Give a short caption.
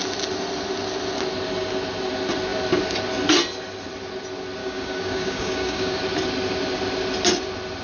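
Welding arc buzzing steadily from a hand-held TIG torch as sheet metal of a motorcycle fuel tank is welded, with a few short clicks and a couple of brief dips.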